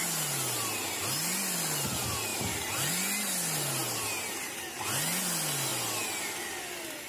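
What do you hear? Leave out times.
Electric air blower blowing dust off an inverter's circuit board through a hose nozzle.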